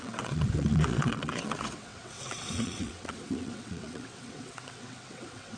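Muffled underwater noise picked up by a submerged camera: low, uneven rumbling with scattered clicks, loudest about half a second in, with a brief hiss around two and a half seconds in.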